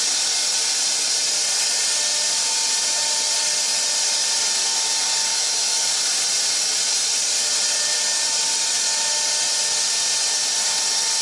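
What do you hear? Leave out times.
CNC router spindle running at high speed, its bit machining a block of rigid polyurethane foam: a steady whine over a dense, even hiss.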